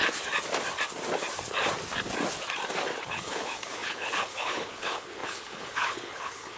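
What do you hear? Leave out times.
Snow crunching in a quick, irregular run of steps as chow chow puppies and a person tramp through it.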